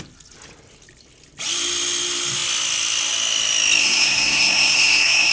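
Battery-powered copper press tool pressing a copper press fitting: after a few faint clicks, its motor starts suddenly about one and a half seconds in and runs as a steady whine whose pitch slowly sinks as the jaws close on the fitting.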